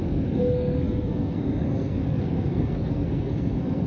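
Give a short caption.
Jet airliner's turbofan engines at takeoff thrust, heard from inside the cabin over the wing: a loud, steady roar as the plane rolls down the runway and lifts off.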